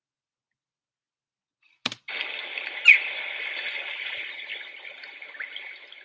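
Silence for about two seconds, then a click as the video starts and a steady rushing of swirling sea water from an ocean whirlpool, thin-sounding as played back from an online video. There is a short louder sound about a second after it starts, and the rushing grows quieter near the end.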